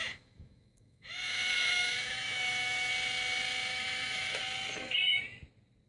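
Itazura Kitty Cat coin bank's small electric motor whirring steadily for about four seconds as the toy cat pushes up the lid and reaches out for the coin, with a brief high-pitched sound near the end before the motor stops.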